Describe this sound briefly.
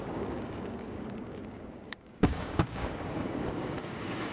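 Aerial fireworks shells bursting.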